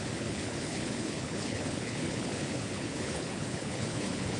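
Steady rushing of river water, a loud even roar of flowing water with no breaks.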